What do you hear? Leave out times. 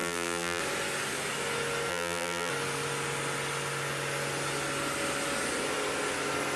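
Pressure washer running steadily, a motor-and-pump hum under the hiss of the water jet spraying a car's bodywork.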